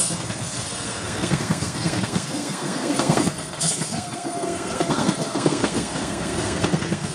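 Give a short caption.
Double-stack intermodal freight train rolling past, loud and steady, with wheels clicking over rail joints and high-pitched wheel squeal.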